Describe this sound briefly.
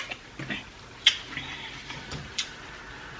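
Close-up eating sounds of sweet corn on the cob being bitten and chewed.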